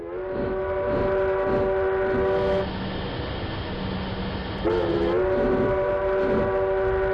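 A train whistle sounding two long blasts, each a chord of several steady notes; the second bends up in pitch as it starts. Between them there is a quieter low hum, and a couple of short puffs come near the end.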